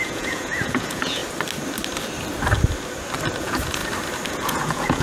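Outdoor bush ambience: scattered sharp clicks and a few short high chirps over a faint steady hiss, with a couple of low thumps.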